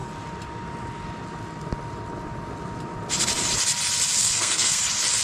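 Pressure cooker on a wood-burning camp stove venting steam through its valve: a steady hiss starts suddenly about three seconds in, a sign the cooker is up to pressure. Before it, only a low rumble.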